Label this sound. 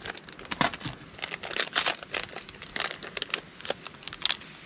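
sachet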